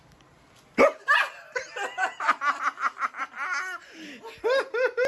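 A woman caught by a jump scare: a sudden scream about half a second in, breaking into quick bursts of laughter and squeals, then a long high cry near the end.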